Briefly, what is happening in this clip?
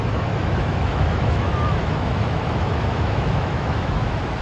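Ocean surf: small waves breaking and washing up a sandy beach, heard as a steady wash of noise.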